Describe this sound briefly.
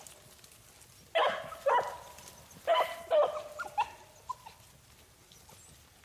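Beagle hounds baying while trailing a rabbit.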